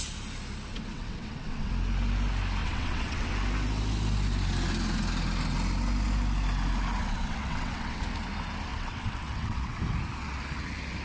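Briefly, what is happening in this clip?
City bus at a stop.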